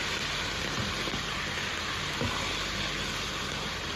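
Marinated chicken pieces sizzling steadily in hot oil in a wok, searing to a golden-brown crust, with a few faint clicks.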